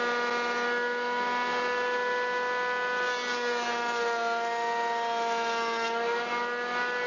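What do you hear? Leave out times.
Jet JJP-8BT jointer/planer's 13-amp motor and 9000 rpm cutterhead running at speed with a steady high whine, taking a shallow cut as a board is fed over the knives.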